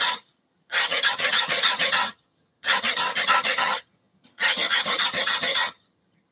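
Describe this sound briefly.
Metal file rasping across the steel teeth of a hand saw, sharpening them.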